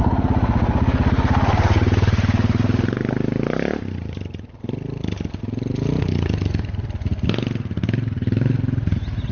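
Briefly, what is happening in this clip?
Suzuki DR650's single-cylinder four-stroke engine running at low revs, the throttle opened and shut repeatedly as the bike crawls over rough, rocky ground, with a few sharp knocks in between.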